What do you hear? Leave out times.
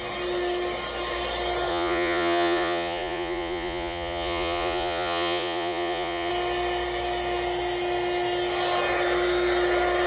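Corded vacuum cleaner running steadily, its motor giving a constant whine over the rush of air.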